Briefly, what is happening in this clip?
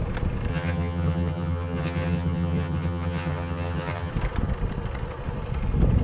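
Wind buffeting a phone's microphone while it moves along on a vehicle.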